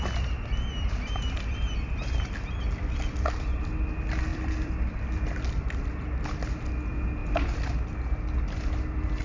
Berlin, Plänterwald, Spree - Sunday soundscape
place revisited, Sunday noon, warm winer day, feels almost like spring. Cola freighther shunting, sound of rusty ferris wheel in abandoned funfair behind.
(SD702, MKH8020 AB50)
7 February 2016, ~13:00